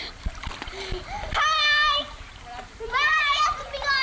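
A child's high voice calling out twice, each call held for about half a second, over splashing water in a swimming pool.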